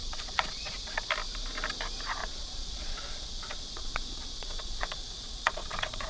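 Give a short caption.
Steady high-pitched chorus of insects in the surrounding trees, with scattered small clicks and taps as wires are worked into the gate opener's plastic control box and circuit board.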